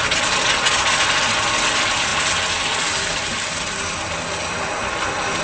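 Hot caramel of melted sugar and butter boiling up and crackling as cold cream is poured into it, a dense steady mass of fine pops and sizzling that grows louder near the end.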